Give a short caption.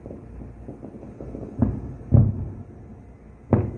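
Distant aerial firework shells bursting: about ten deep booms at irregular intervals, each with a short echoing tail.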